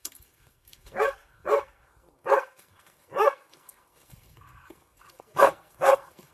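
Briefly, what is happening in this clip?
A dog barking: about nine short, sharp barks in uneven groups, several of them in quick pairs, with pauses between.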